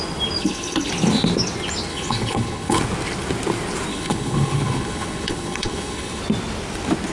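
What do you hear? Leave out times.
Honeybees buzzing steadily around an open hive, with sharp clicks and scrapes of a metal hive tool against the wooden frames.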